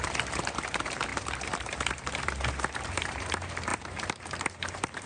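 A crowd applauding at the end of a sung national anthem, many hands clapping at once and dying down near the end.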